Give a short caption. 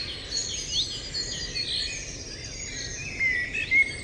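Birds chirping and twittering without a break, many short calls overlapping.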